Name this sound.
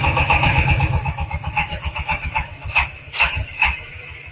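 cart engine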